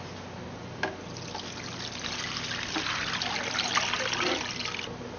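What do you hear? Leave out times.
Liquid poured from a plastic container through a metal mesh strainer, splashing and trickling onto cheese in a pan.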